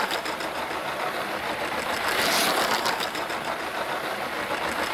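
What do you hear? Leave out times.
LEGO City Passenger Train (set 60197) running on plastic track.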